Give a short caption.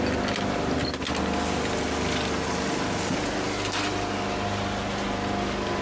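Knuckles knocking on a wood-panelled door.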